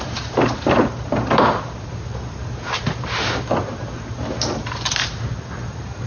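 Plastic front bumper cover of a 2017 Chevrolet Camaro SS being pulled loose by hand, giving a few scattered creaks and clicks from the plastic and its retaining clips, the loudest about one and a half seconds in.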